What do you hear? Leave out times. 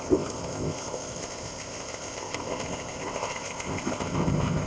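Underwater noise picked up by a diver's camera on a scuba dive.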